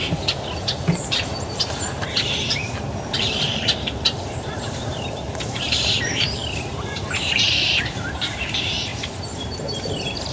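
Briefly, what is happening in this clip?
Small birds chirping and calling in short, scattered bursts, over a steady low background noise.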